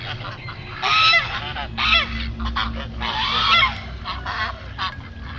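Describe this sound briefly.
A flock of white Chinese domestic geese honking, several loud calls in a row with short gaps between them.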